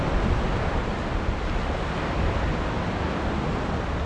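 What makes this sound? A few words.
ocean waves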